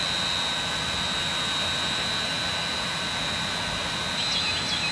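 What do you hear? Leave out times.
Steady outdoor background rush.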